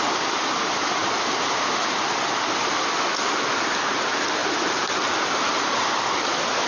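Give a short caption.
A stream rushing steadily through a narrow rock channel, with a few sharp clicks now and then.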